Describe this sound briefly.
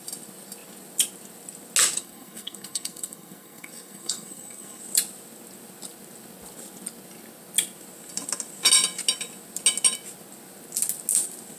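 Boiled blue crab shells being cracked and picked apart by hand: irregular sharp cracks and clicks, a few louder snaps among many small ones.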